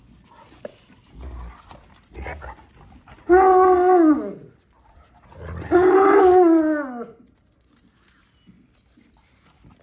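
A dog howling: two long, loud howls about two seconds apart, each sliding down in pitch at the end, with a few fainter short sounds before them.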